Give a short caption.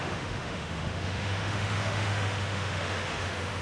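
Wind buffeting the microphone over surf, with the low steady drone of tracked amphibious assault vehicles' engines underneath.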